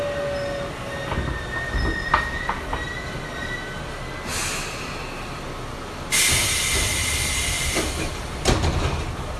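Tobu 9050 series electric train with Toyo GTO-VVVF traction control, coming to a stop in a station. A falling motor whine dies out about half a second in, followed by a high brake squeal and a few clunks as it halts. A loud hiss of compressed air starts about six seconds in.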